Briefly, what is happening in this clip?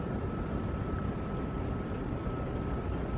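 Jet engines of a twin-engine airliner climbing out after takeoff, heard from about 700 m away: a steady low rumble.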